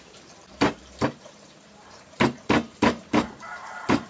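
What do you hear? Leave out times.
Stone pestle pounding shallots and garlic in a stone mortar (Javanese cobek and ulekan).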